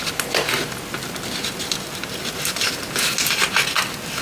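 Paper liner being peeled off adhesive vinyl that is stuck to clear plastic transfer tape: faint crackling and rustling of paper and plastic, with a few sharper ticks about half a second in and again between three and four seconds in.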